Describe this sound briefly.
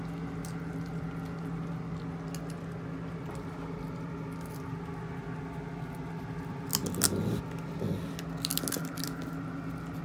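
Young raccoons crunching peanuts in the shell: a few scattered cracks.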